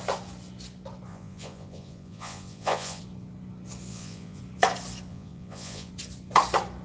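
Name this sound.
broom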